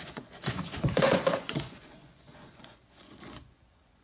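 Rustling and scraping of a furry plush toy being handled by hand close to the microphone, loudest about one to two seconds in and then fading to softer scuffs.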